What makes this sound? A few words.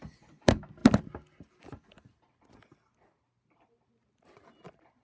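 knock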